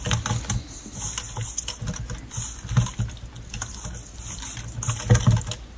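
Hands mixing raw chicken drumsticks with dry spices in a stainless steel bowl: irregular soft slaps, squelches and clicks as the pieces are turned and rubbed.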